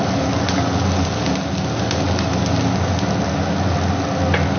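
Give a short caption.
Peanuts, onion and green chilli frying in oil in a nonstick wok: a steady sizzle as a spatula stirs them.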